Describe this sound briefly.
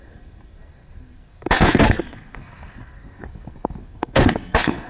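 Rifle shots at feral hogs.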